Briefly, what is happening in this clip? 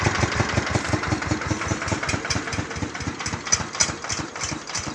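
Piston air compressor supplying a spray gun runs loudly.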